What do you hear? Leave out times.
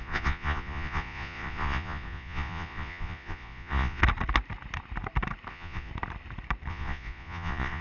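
Mountain bike on dry desert singletrack: tyres rolling over the dirt, the bike and camera mount knocking and rattling over bumps at an irregular pace, and wind buffeting the camera microphone.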